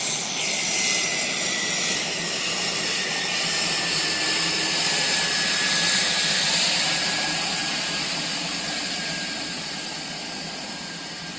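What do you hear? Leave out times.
Cessna Caravan's single turboprop engine and propeller as the plane lands and rolls out.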